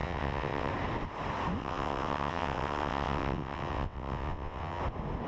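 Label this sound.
wind noise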